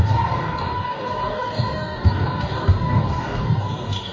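Basketball game in play on a hardwood court in a large sports hall: a ball thudding in irregular bounces, with players calling out and the hall echoing, and a sharp knock about four seconds in as a shot goes up at the basket.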